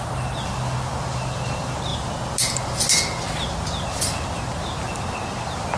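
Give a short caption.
Outdoor ambience with faint, repeated short bird chirps over a steady low hum.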